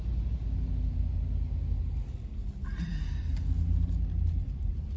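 Vehicle's engine and road rumble heard from inside the cab while driving, a steady low drone.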